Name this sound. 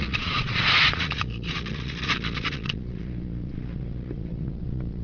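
camera handling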